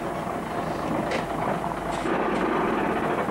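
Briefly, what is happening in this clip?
Heavy lorry towing a multi-axle low-loader trailer rolling slowly past close by: a steady diesel engine drone under the rumble of many tyres.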